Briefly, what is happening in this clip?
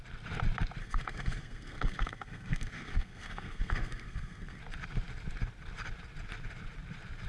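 Giant mountain bike riding fast down a rough dirt trail: tyres rumbling over the ground, with frequent irregular rattles and knocks as the bike hits bumps and roots.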